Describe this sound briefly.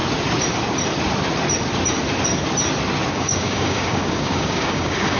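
Ham sausage machine running: a steady mechanical din over a low drone, with small high clicks in quick clusters and three short hisses.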